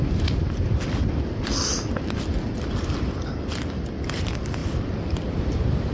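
Footsteps crunching and rustling through dry fallen leaves and twigs on a woodland floor, with scattered crackles and a louder rustle about one and a half seconds in, over a low rumble of wind on the microphone.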